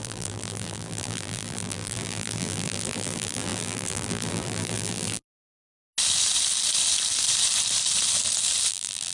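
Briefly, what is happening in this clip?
A wood fire crackling in a small brazier, scattered sharp pops over a low rush. After a short break, fried rice sizzling in a hot griddle pan on a portable gas stove, a steady, louder hiss.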